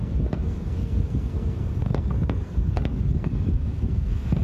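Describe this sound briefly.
Fireworks shells bursting over the sea, a string of sharp bangs and crackles at irregular intervals. Under them runs a heavy, steady rumble of wind on the microphone.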